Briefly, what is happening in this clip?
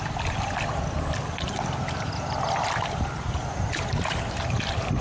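Footsteps wading through shallow muddy water: sloshing and squelching in the mud, with small splashes.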